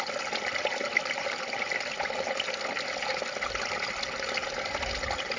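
Mountain stream water running over rocks: a steady, even rush of flowing water.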